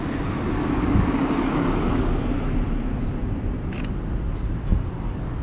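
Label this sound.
ambience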